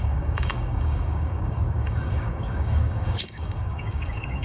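Flintknapping strikes on a piece of creek flint being thinned into a knife blade: two light sharp clicks about half a second in, then one much louder sharp crack about three seconds in.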